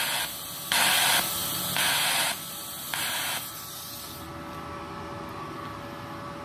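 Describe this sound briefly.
Electric arc welding on thick stainless steel with an inverter welder set near 100 amps.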